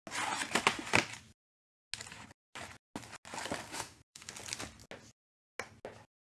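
A cardboard trading-card hobby box being handled and opened, with foil-wrapped card packs sliding out and being set down on a table. Short rustling and scraping bursts, the loudest about half a second in, each cutting off abruptly into silence.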